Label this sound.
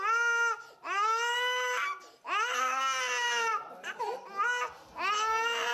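child crying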